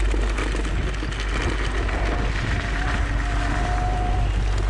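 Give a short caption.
Wind rumbling steadily over a moving rider's microphone while riding an electric unicycle at speed, with a faint thin whine that comes and goes.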